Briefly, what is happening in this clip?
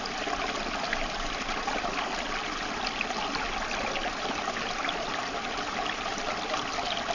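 Steady rushing, trickling sound of running water with fine scattered ticks.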